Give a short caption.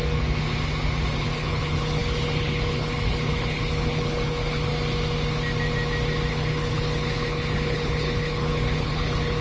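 Class 195 diesel multiple unit standing at the platform with its underfloor diesel engines idling, a steady hum.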